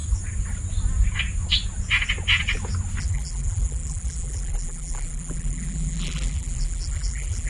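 Swamp-edge ambience: insects trilling in a steady, high, pulsing drone, with many short chirping calls scattered through, thickest a couple of seconds in, over a low rumble.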